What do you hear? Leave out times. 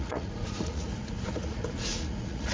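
Heavy printed pages of a photo book being turned by hand: paper sliding and rustling.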